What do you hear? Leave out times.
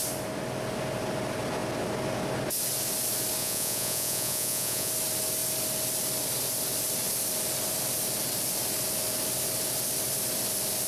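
Steady hiss of moving air with a low hum and a constant whine underneath, from the running air equipment of a paint booth. The highest part of the hiss cuts out briefly several times.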